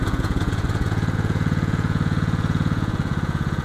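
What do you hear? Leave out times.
Small gasoline engine of a Norwood LM29 portable band sawmill, just pull-started and running steadily.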